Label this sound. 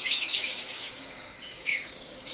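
lovebird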